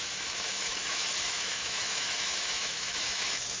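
Shredded cabbage, carrot and celery sizzling steadily in hot oil in a wok as they are stir-fried.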